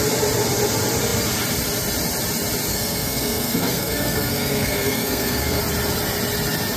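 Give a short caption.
WoodMizer LX250 band sawmill running as its head is pushed through a large horse chestnut log, a loud steady whir and hiss.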